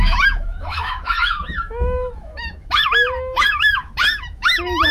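A litter of miniature schnauzer puppies yipping and whining: high-pitched cries overlapping, with a quicker run of sharp yaps, about two a second, in the second half.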